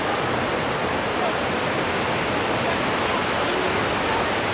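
Steady rush of a waterfall cascading down a rocky canyon, an even, unbroken sound of falling water.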